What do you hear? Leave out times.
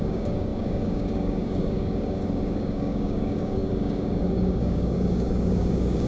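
LiAZ-5292.65 city bus heard from inside its cabin while driving: a steady low engine and drivetrain drone.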